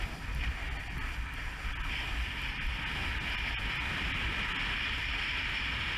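Wind buffeting an action camera's microphone during a fast ride down powder snow, over a steady hiss of snow rushing under the rider. The hiss grows a little louder about halfway through.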